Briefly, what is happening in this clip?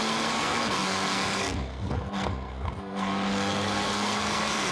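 Porsche 911 Carrera (991.2) twin-turbo flat-six with a titanium exhaust, first running at a steady, even note.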